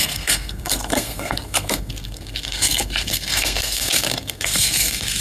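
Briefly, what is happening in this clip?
Photocards being handled in plastic sleeves and paper wrapping: crinkling and rustling of plastic film and paper, with many sharp clicks and taps.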